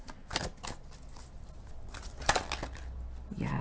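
Tarot cards being shuffled by hand: a run of short, crisp card flicks and snaps, the loudest about two and a half seconds in.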